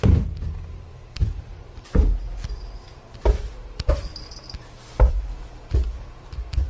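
A series of about nine dull thumps and knocks, spaced unevenly about a second apart, the loudest near the start and about five seconds in.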